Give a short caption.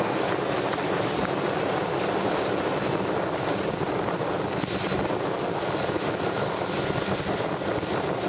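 Strong wind buffeting the microphone over choppy water, a loud, steady rushing noise.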